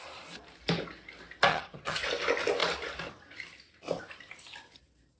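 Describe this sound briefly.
Water splashing and dripping as a wet kitten is bathed and dipped in a plastic tub of water: irregular splashes and trickles.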